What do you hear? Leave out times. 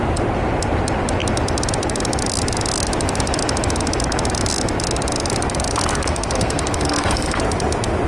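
Steady rush of fast, turbulent river water below a dam's outflow, an even noise that holds at one level throughout.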